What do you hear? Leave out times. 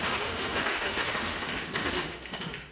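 Metal clinks and knocks from a steel engine stand being handled on concrete.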